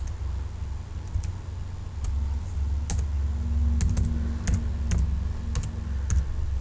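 Computer keyboard keys pressed one at a time, a dozen or so irregular clicks, as a password is typed in, over a low steady hum.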